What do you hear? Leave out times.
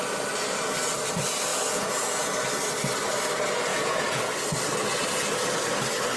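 Vacuum running steadily as its metal wand sucks loose gypsum powder out of a 3D printer's build bed, with a few small knocks scattered through it.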